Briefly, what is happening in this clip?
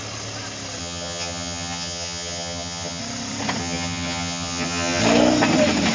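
Engine of a tube-frame 4x4 trial buggy working as it crawls over stacked skip containers.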